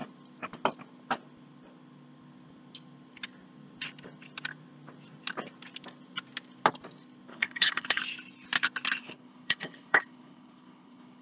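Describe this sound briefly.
Irregular faint taps and clicks from painting tools and paper being handled on a worktable, with a few short bursts of rustling hiss, the last as a sheet of paper is moved over the painting. A low steady hum runs underneath.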